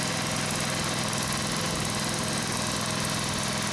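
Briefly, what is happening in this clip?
The engine of a trailer-mounted asphalt crack-sealing machine running steadily at constant speed, with an even drone that does not change.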